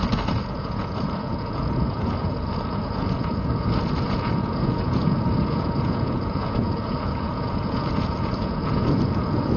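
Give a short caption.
Wind buffeting and road vibration on a handlebar-mounted GoPro action camera as the bicycle rolls along a paved road.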